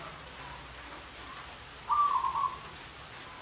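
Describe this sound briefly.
Zebra dove (perkutut) singing.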